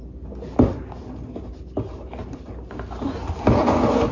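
Cardboard box being worked by hand: a single sharp knock a little under a second in, then a stretch of scraping and rubbing on the cardboard near the end.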